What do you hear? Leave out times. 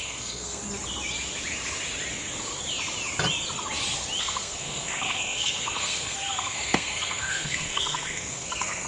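Forest birds calling and chirping over a steady high-pitched insect drone.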